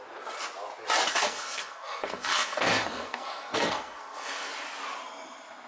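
Wooden door being handled and pushed open: a run of knocks and clatters, the loudest a heavier thud about three seconds in, and a last knock near four seconds.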